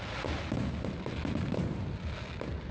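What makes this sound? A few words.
fireworks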